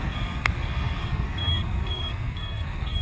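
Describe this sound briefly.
Wind rushing over a helmet camera's microphone while the skydiver flies a small high-performance parachute canopy.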